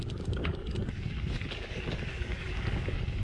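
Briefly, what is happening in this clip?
Gravel bike rolling over a rough dirt track, its tyres crunching and rattling on loose stones, with wind rumbling over an action camera's microphone.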